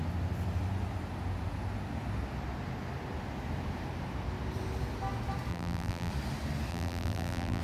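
City street traffic: a steady low hum of passing road vehicles.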